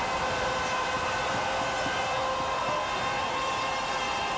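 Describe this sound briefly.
Arena goal horn sounding one long, steady blast over a cheering crowd, signalling a goal just scored. The horn's pitch dips briefly as it starts.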